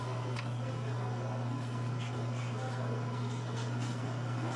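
Steady low hum of running kitchen machinery, with a fainter steady high tone over it. A few light taps and clicks from the knife and hands working on the cutting board.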